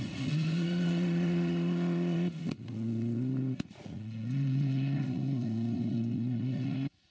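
Mitsubishi Lancer Evolution rally car's turbocharged four-cylinder engine at high revs, flat out on gravel. About two and a half and three and a half seconds in come two sharp cracks at gear changes, and after each the revs drop and then climb again. The sound cuts off abruptly shortly before the end.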